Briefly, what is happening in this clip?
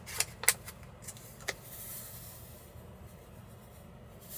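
Small objects being handled and set down: scattered clicks, clinks and clatters.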